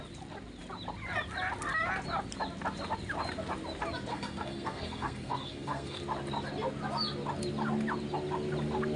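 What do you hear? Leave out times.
A flock of free-range village chickens (ayam kampung) clucking as they feed.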